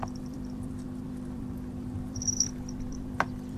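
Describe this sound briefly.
Steady hum of a pet drinking fountain's pump, with scattered sharp clicks and clinks of ice cubes in the fountain bowl.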